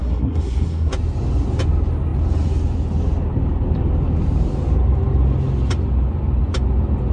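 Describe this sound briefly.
Mercedes-Benz truck's diesel engine running at low speed, a steady low rumble heard inside the cab, with a few faint sharp clicks now and then.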